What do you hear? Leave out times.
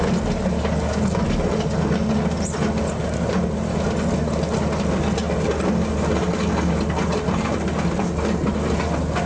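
Simex CB rotor crusher bucket on a compact track loader crushing demolition rubble: the loader's engine runs steadily under load over a constant clatter of broken stone and concrete in the bucket.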